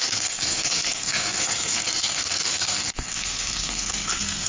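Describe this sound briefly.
Onions and cashews frying in a stainless steel kadai, with a steady sizzle.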